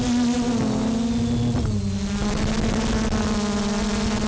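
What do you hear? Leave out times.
QAV400 quadcopter's electric motors and propellers running in flight, heard from its onboard camera.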